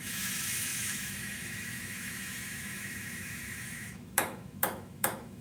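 Steady hiss of breath blown hard through plastic tubing into a small funnel holding a ping-pong ball; the blowing stops about four seconds in. A ping-pong ball then bounces on a hard surface, the bounces coming quicker and quicker.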